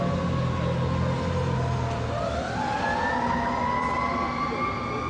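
Fire truck siren wailing as the truck pulls away: the pitch slides slowly down, then rises again about two seconds in and holds high, over a low engine rumble that fades about halfway through.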